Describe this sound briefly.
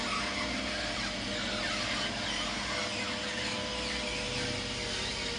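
Motor-driven screw oil expeller running steadily, a constant machine hum with a steady whine as the screw presses seed or kernel and pushes the oil cake out of the press head.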